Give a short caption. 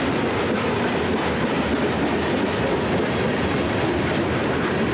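Freight train cars rolling past close by: a loud, steady rumble and clatter of steel wheels on the rails.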